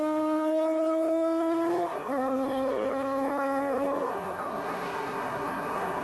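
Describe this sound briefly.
Porsche 997 GT3 RS flat-six through an FVD race exhaust, accelerating hard through the gears: the revs climb and drop at each upshift, fading as the car pulls away.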